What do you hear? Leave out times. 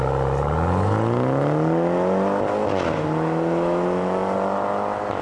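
Toyota GR Supra's 2.0-litre turbocharged B48 four-cylinder revved repeatedly through a Fi Exhaust valvetronic cat-back, the pitch rising and falling with each rev.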